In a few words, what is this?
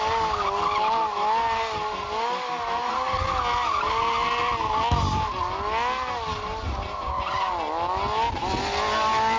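motorcycle tyre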